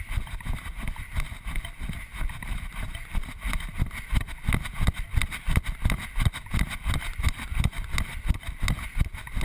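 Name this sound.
footsteps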